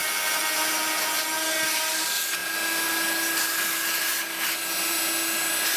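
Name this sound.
rotary tool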